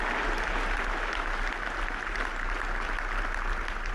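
Audience applauding: many hands clapping in a steady wash, softer than the speech around it.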